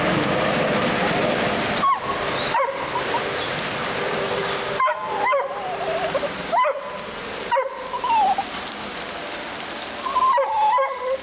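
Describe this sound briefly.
A dog giving short, high yips and whines again and again in clusters, each call bending in pitch.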